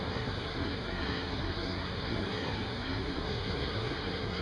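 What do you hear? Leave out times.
Steady rush of air from a blower running in a garage paint booth, even and unchanging, with a faint high whine in it.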